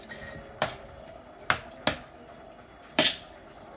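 A metal slotted spoon knocking and scraping against a large wooden bowl while chopped potato salad is stirred: about six sharp, irregular knocks.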